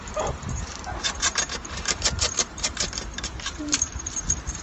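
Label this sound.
meerkat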